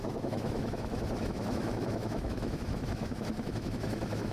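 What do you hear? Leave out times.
Helicopter hovering low overhead: a steady, rapid beat of the rotor blades over a constant engine hum, holding level without pause.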